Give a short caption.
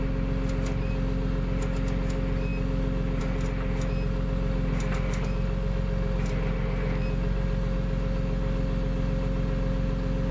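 A vehicle engine running steadily with a constant low hum.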